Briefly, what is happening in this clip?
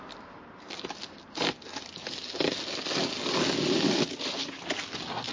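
Scissors cutting through a sheet of foil-faced reflective insulation, the foil crinkling and crackling as the sheet is handled.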